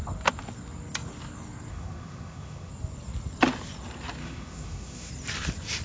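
A low steady rumble with a few sharp clicks and taps scattered through it, the loudest about three and a half seconds in.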